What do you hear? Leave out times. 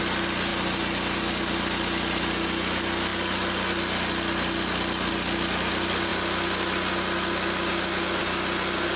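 Wood-Mizer band sawmill running steadily as its blade cuts through a log.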